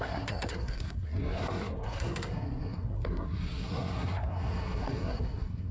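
Steady low hum and water noise of a boat at sea, with scattered clicks and taps as a caught lizardfish is handled on the fishing line.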